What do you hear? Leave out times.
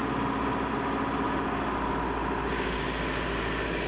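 Volvo D5E four-cylinder diesel engine of an EC210D excavator running steadily. It now runs on a newly replaced fuel pressure sensor that has cured its hard starting and stalling.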